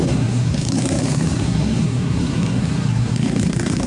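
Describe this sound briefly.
Engines of racing ride-on lawn mowers running and revving as they pass, pitch rising and falling.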